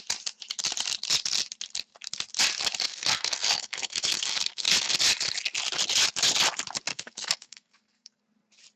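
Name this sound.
trading cards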